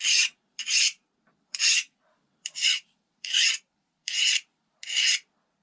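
Hand file drawn across a freshly oil-quenched knife blade made from a recycled saw blade, in about seven scraping strokes a little under a second apart. This is a file test of hardness: the file only takes off the black quench coating, because the steel underneath is hard.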